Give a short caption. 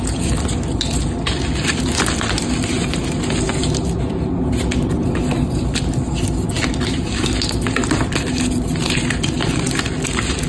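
Hands crushing and crumbling dry, dusty reformed gym chalk blocks: a steady run of small crunches and crackles as the chalk breaks apart.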